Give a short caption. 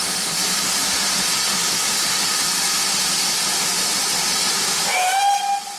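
Steam locomotive, the 9400 class pannier tank No. 9466.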